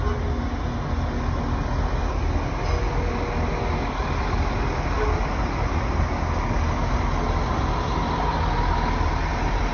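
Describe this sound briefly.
Irish Rail 22000 Class diesel railcars running at a station.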